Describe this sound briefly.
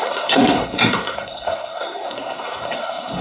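Metal spoon stirring a thick simmering soup in a metal pot, with several sharp clinks of the spoon against the pot.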